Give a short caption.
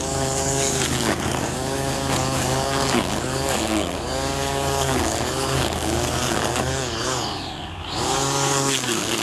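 Ryobi 18-volt cordless string trimmer running, its electric motor whine rising and falling in pitch over and over as it spins up and eases off in grass and weeds.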